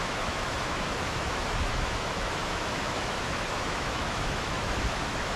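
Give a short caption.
Rocky mountain stream rushing over small cascades: a steady, loud rush of water.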